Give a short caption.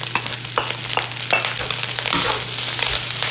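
Fried rice sizzling in a nonstick wok as a wooden spatula stirs and scrapes it, with frequent sharp clicks of the spatula on the pan.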